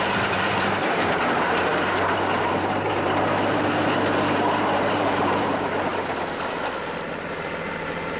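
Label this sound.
tractor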